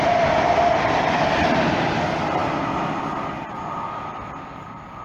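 A train running past, loud at first and then fading steadily as it draws away. A thin steady whine carries on over the last two seconds.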